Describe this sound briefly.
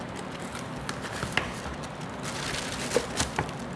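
Steady crackling and rustling of plastic wrapping and foam packaging as an airsoft rifle is lifted out of its box.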